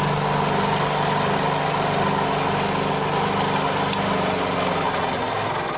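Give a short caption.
Cotton candy machine running, its spinning head and motor making a steady mechanical hum.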